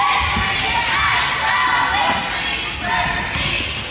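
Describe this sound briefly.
A basketball bouncing repeatedly on a gym's hardwood floor during play, with voices of players and spectators calling out, all echoing in a large gymnasium.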